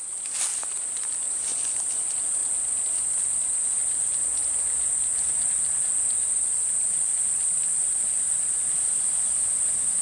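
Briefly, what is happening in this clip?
Steady, high-pitched insect chorus.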